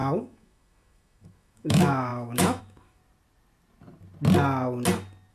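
Acoustic guitar strummed very slowly in a down, down-up, down-up pattern: a single down stroke, then a pair of strokes about one and a half seconds in, then another pair near the end, each chord ringing out and fading between strokes.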